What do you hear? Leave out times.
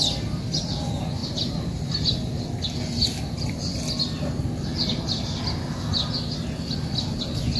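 Birds calling and chirping in short repeated notes over a steady low background.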